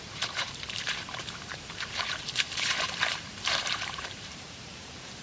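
A hoe chopping and scraping into wet mud, a run of irregular wet slaps and squelches that stop about three and a half seconds in.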